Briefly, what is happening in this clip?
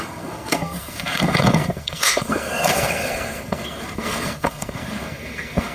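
Scattered sharp clicks and light knocks of handling.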